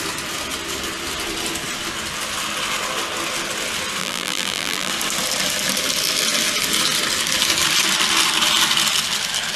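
N gauge model train, an A4 class locomotive hauling coaches, running along the layout track. Its wheels and motor make a steady mechanical rattle with fine rapid clicking, which grows louder from about halfway as the train approaches and is loudest near the end.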